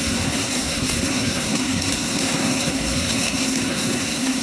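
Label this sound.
welding arc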